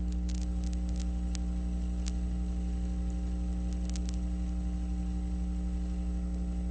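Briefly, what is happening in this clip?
Steady electrical mains hum with several even overtones, under a scatter of faint crackles and clicks: background noise of a film transfer that carries no recorded sound.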